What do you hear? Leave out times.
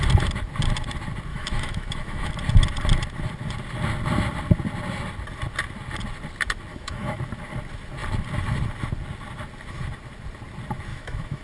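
Mountain bike ridden down a dirt forest singletrack, heard from a camera on the bike.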